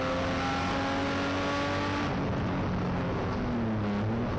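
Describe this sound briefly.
Racing car's engine heard from inside the cockpit, very loud throughout.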